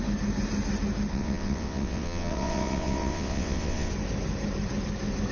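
ALCO diesel locomotive chugging as it hauls a passenger train, a loud steady rumble with a pulsing low beat. A brief horn note of under a second sounds about two and a half seconds in.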